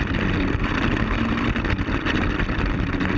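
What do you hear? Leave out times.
ATV (quad bike) engine running steadily at riding speed along a bumpy dirt track, with frequent knocks and rattles from the bumps.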